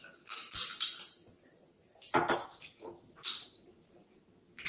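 Close-miked eating sounds: chewing and mouth noises, and fried seafood being bitten and pulled apart by hand. They come as a scatter of short, separate bursts with quiet between them.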